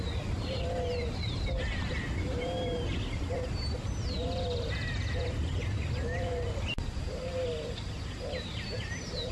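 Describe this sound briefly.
Bird chorus: many small birds chirping and whistling over a steady low rumble, with runs of low, repeated rising-and-falling calls.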